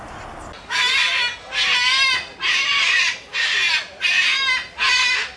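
A cockatoo screeching: about seven loud, harsh calls in a row, each about half a second long, starting about a second in.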